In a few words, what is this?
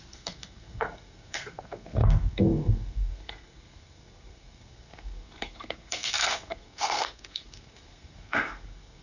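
slime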